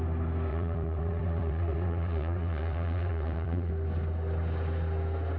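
A helicopter flying overhead, its rotor and turbine engine giving a loud, steady hum.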